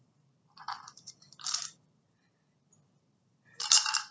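Dry treats rattling and clattering inside a plastic fish-bowl treat feeder as a cat paws and noses it: two short bursts, then a louder one about four seconds in.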